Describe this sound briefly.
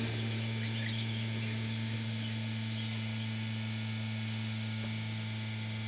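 Car engine idling with a steady hum after the portable air compressor has been shut off.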